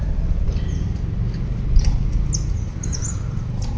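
Scattered short, high animal chirps and squeaks over a steady low rumble.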